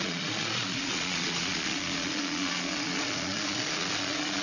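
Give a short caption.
Mud truck's engine running hard at high revs as it churns through a mud bog pit, its pitch wavering up and down.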